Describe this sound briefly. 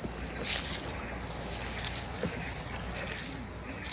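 Insects in riverside vegetation keep up a steady, high-pitched drone over a faint low background rumble.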